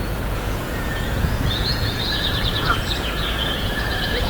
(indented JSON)
{
  "title": "Hope Valley, UK - Ladybower-Geese",
  "date": "2022-03-28 11:45:00",
  "description": "On a wooded headland at the northern end of the reservoir. Sunny spring day.",
  "latitude": "53.44",
  "longitude": "-1.75",
  "altitude": "270",
  "timezone": "Europe/London"
}